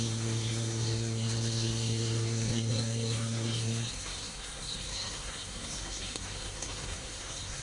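Boat outboard motor running with a steady low hum, cutting off abruptly about three and a half seconds in. Afterwards there is a quieter outdoor background with faint high insect chirping.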